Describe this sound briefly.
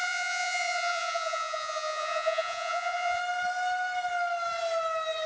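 Federal Signal 2001-130 rotating 12-port electromechanical warning siren sounding a fast wail.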